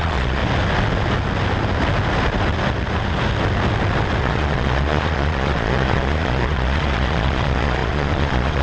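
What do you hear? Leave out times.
Motorcycle cruising at a steady highway speed: the engine runs at an even pitch under a constant rush of wind noise on the bike-mounted camera.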